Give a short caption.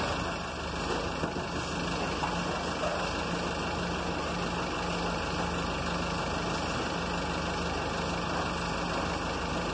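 City bus engine running steadily, heard from the driver's cab as the bus rolls slowly through the terminal and pulls up behind another bus.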